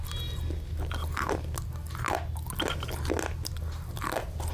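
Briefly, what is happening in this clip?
Crisp, close-miked crunching of a brittle white block being bitten and chewed: a dense run of sharp cracks with softer grinding between bites.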